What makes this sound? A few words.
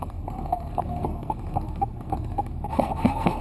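airsoft rifle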